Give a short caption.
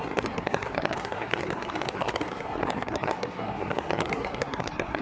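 Fireworks crackling: a dense run of many small sharp pops overlapping without a break.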